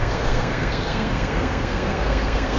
Arset Aouzal Rd, Marrakesh, Morocco - Riad Helen
Et les oiseaux, et les voitures, de la terrasse.
12 March 2018, 10:09